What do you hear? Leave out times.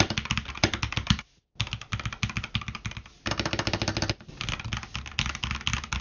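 Typing on mechanical keyboards in a sound test: dense key clacks first from a NuPhy Air75 low-profile keyboard.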